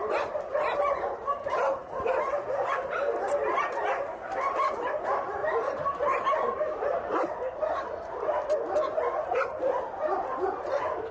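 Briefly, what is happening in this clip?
Several dogs barking, yipping and whining at once in a continuous, overlapping chorus.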